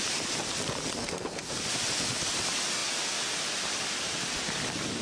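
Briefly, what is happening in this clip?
Heavy wind-driven hurricane rain, a steady loud rushing hiss that swells and eases a little, with a few faint knocks.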